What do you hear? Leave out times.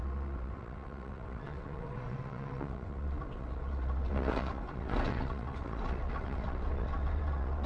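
Solaris Urbino 18 articulated city bus running.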